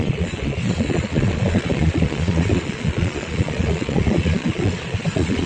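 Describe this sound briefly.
Continuous low rumbling background noise, flickering rapidly in level without a break.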